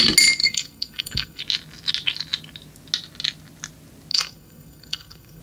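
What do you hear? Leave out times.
Ice cubes clicking and clinking as they are scraped against a ceramic saucer and knocked together in the hands: irregular sharp clicks throughout.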